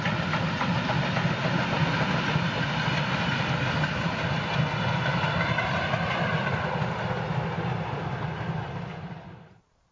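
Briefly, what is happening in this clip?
Steam locomotive hauling a train of passenger coaches past: a steady rush of exhaust and the clatter of wheels over the rails, growing louder as it nears.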